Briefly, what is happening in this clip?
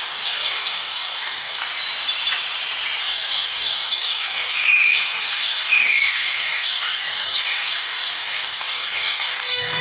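Jungle ambience.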